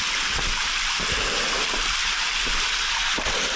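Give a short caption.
A shallow stream of rain runoff trickling over sandstone in a desert canyon: a steady watery hiss with irregular short clicks.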